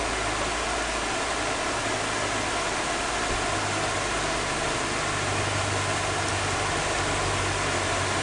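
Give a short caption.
A stream running over rocks: a steady rush of water.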